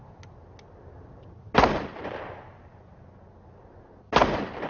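Two pistol shots from a semi-automatic handgun, about two and a half seconds apart. Each is a sharp crack followed by a short decaying echo.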